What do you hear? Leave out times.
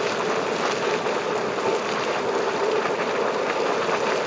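Artesia Geyser erupting.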